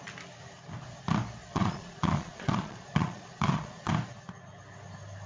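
A plastic tube cake pan full of batter rapped down on a tabletop about seven times, roughly twice a second: the usual way to settle the batter and knock out air bubbles before steaming.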